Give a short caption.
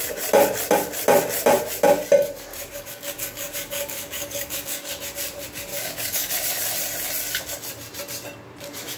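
Sandpaper wet with diluted dishwashing liquid rubbed rapidly back and forth on the base of a steel milk pan, scouring off burnt-on black stains.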